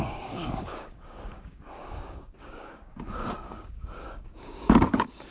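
A man breathing hard and panting, out of breath from climbing a steep rocky slope, with a loud thump about five seconds in.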